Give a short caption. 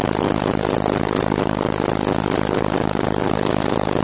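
Ship's engine droning steadily while sea ice grinds and scrapes along the hull as the icebreaker pushes through it, with a sharper crack here and there.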